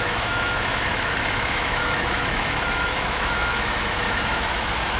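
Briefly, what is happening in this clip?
A squirt fire engine backing up, its engine running steadily and its reversing alarm beeping over and over at an even pace.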